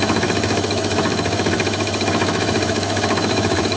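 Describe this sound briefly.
Myford ML7 lathe running, with an end mill in its chuck milling a slot in a metal component clamped to an angle plate on the cross-slide: a steady motor and drive hum with the rough chatter of the cutter.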